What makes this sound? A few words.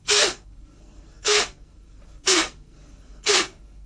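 breath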